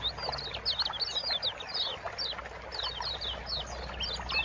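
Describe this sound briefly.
Kecial kuning white-eyes giving busy 'ciak-ciak' chirp calls, quick sharp notes packed into dense bursts that come and go. A steady sound of running water lies underneath.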